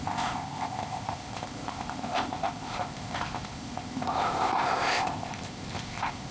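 Small paperboard gift box handled and opened by hand, its inner tray sliding out of the sleeve: light scrapes and taps of cardboard, with a longer rustling slide and one sharp tap about four and a half seconds in, the loudest sound.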